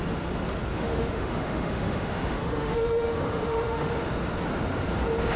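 Kawasaki R211A subway train approaching slowly with a steady low rumble. A held high tone comes in about half a second in and grows stronger about halfway through.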